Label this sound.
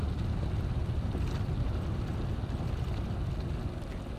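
wind noise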